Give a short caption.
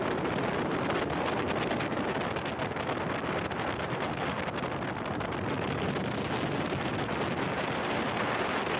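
Small motorboat running steadily across open water: a continuous rush of engine, hull and water noise, with wind buffeting the microphone.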